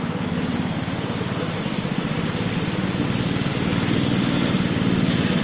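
Small pull-start engine of a homemade off-road go-kart running under way, a steady even pulsing that starts faint and grows louder toward the end as the kart comes nearer.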